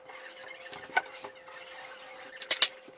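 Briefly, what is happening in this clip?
Drywall taping knife scraping and clicking against a mud pan and across the wall as joint compound is loaded and spread, sped up so the strokes come as a rapid run of clicks and scrapes. A faint steady hum runs underneath.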